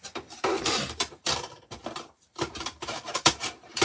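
Rustling and a run of light clicks and knocks from craft items being handled on a work table.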